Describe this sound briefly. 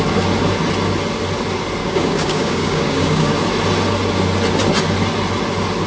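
Heavy construction equipment's diesel engine running steadily, a constant low drone, with a few faint knocks.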